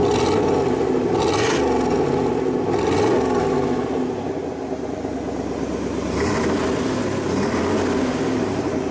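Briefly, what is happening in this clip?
A click.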